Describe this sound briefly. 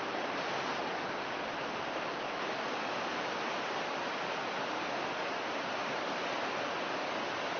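A swollen, muddy mountain river rushing through rapids: a steady, even roar of white water.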